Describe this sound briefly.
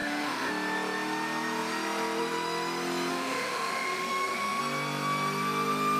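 Whipple-supercharged 427 cubic-inch LS V8 making a full-throttle sweep pull on an engine dyno.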